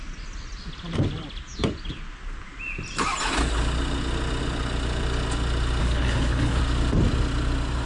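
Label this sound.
van engine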